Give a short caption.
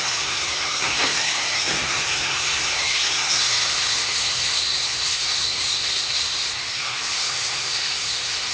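Angle grinder working the steel of a car frame's front crossmember.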